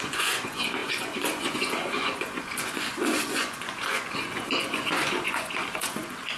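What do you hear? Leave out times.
Chewing a mouthful of cheeseburger slider: quiet, irregular clicks and smacks from the mouth.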